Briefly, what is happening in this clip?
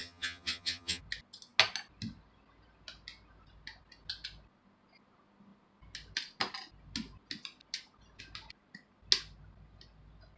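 Hard plastic Gunpla model-kit runners and parts being handled: many sharp clicks and taps in irregular clusters.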